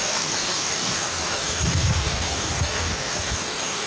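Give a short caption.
Steady high-pitched chirring of insects, with a low rushing haze beneath it; a few short low thumps.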